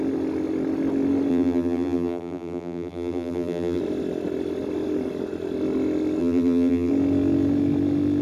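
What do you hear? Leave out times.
Viper 150cc dirt bike's single-cylinder engine running under load at steady throttle.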